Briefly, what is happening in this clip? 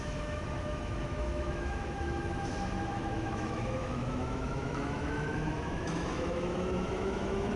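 Dubai Metro train's electric traction drive pulling away from the platform.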